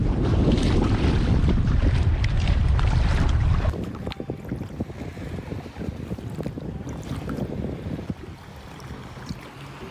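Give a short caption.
Strong wind buffeting the microphone over choppy lake water splashing around an inflatable kayak as it is paddled, with irregular splashes.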